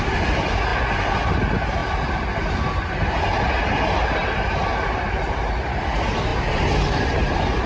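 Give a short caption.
Intermodal container wagons of a freight train passing at speed: a steady, loud rumble and clatter of wheels on the rails.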